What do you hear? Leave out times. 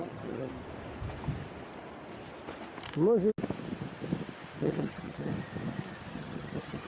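Steady wind buffeting the microphone over choppy, wind-whipped lake water.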